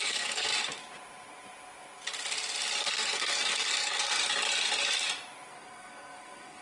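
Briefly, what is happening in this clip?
Long-handled bowl gouge cutting into a wooden bowl blank spinning on a wood lathe, in three passes.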